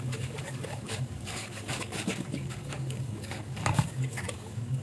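Hands rubbing and squeezing salt into a whole raw chicken in a plastic basin: faint, irregular wet squelches and slaps of skin and flesh, with a louder slap about four seconds in.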